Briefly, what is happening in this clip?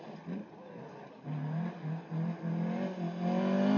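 Historic rally cars driven hard along a gravel forest stage, one after another: engines revving high, their note rising and dropping through gear changes as each car comes past. Each pass starts or stops suddenly where one run gives way to the next.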